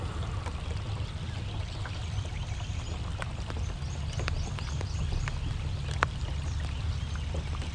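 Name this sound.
water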